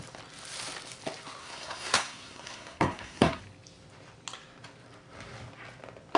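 Plastic shrink wrap crinkling as it is pulled off a cardboard retail box, then several sharp knocks and taps as the box is handled and set down on a wooden tabletop.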